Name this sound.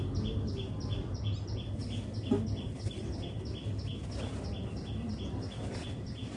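bird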